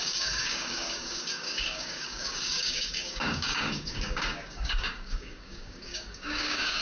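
Garden hose spray nozzle hissing as water rinses a glassed surfboard, then sharp knocks and clatter as the hose is handled and hung up. Near the end a hand-held rotary polisher starts and runs steadily.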